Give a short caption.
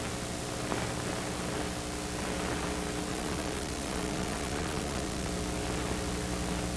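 Steady hiss and electrical hum with no soundtrack, the sound of a transfer whose original audio is missing.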